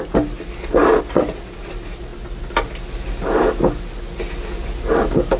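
Dry timothy hay rustling and crackling as it is stuffed by hand into a lit metal bee smoker, with about half a dozen sharp knocks and clinks from the smoker's can. The hay is burning down fast, so more is being packed in to keep the smoke going.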